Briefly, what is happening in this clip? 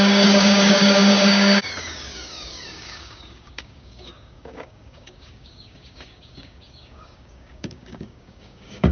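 Electric orbital sander running steadily, sanding hardened epoxy resin drips off the back of a canvas frame.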